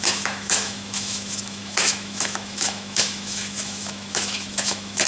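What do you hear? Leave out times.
A deck of tarot cards being shuffled by hand.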